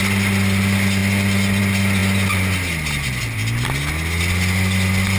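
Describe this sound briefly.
Side-by-side UTV engine heard from inside the cab while driving over sand.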